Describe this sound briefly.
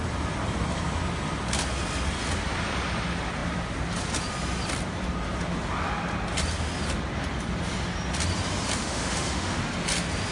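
Truck assembly-plant floor noise.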